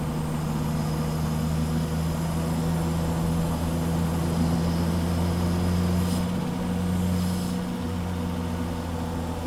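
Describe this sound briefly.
Toyota JZX100 Tourer V's 2.5-litre turbocharged straight-six (1JZ-GTE) running under load, heard from inside the cabin.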